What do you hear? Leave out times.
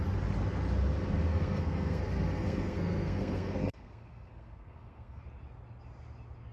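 Tram running close by.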